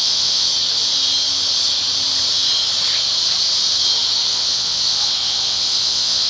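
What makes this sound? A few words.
cicada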